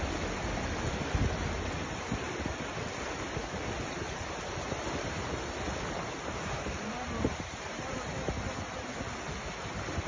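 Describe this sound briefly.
Muddy floodwater rushing across a flooded road and splashing against a car's wheels as the car drives through it.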